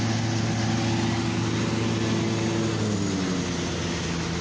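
Hitachi 520 excavator's diesel engine running steadily at high revs, then dropping in pitch about three seconds in and settling to a lower, steady run.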